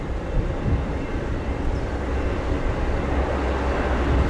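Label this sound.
train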